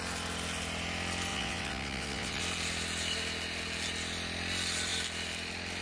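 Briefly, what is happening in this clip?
Brush cutter's small petrol engine held at a low, steady speed while its freshly sharpened metal blade cuts weeds.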